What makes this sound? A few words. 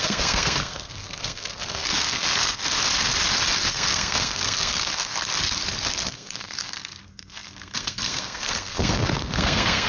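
shower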